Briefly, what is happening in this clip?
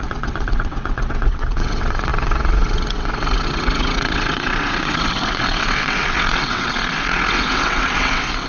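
Racing go-kart engine running hard at race speed on a dirt oval, heard close from the kart, steady and loud throughout.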